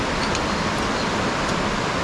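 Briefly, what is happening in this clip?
Tropical rainforest ambience: a steady hiss of background noise with faint, scattered bird chirps.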